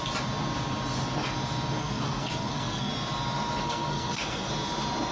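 A steady background hum with a few scattered light clicks and scuffles as a chihuahua and another small dog wrestle in play on carpet.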